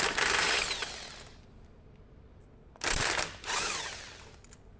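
Impact wrench loosening the driveshaft-to-pinion-flange bolts, running in two bursts: one that trails off in the first second and a half, and a second starting about three seconds in.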